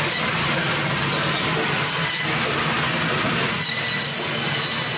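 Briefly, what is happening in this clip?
Electric meat band saw running with a steady hum, its blade cutting through a whole rohu fish.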